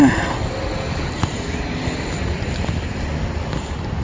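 A woman sighs once at the start, then a steady low outdoor rumble runs on, with a few faint ticks.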